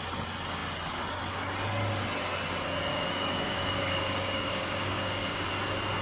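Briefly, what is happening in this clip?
Cabin sound of a car with a Toyota 2KD four-cylinder turbodiesel cruising fast on a highway: a steady engine hum whose pitch holds level, over road and wind noise.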